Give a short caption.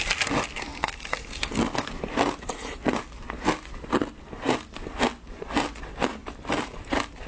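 Close-miked eating of shaved ice topped with passion fruit: a steady run of crisp crunches and chewing clicks, with a few longer crunchy scrapes as a spoon digs into the ice.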